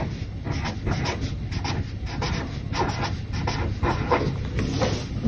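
Felt-tip marker writing on a sheet of paper: a run of short, faint strokes.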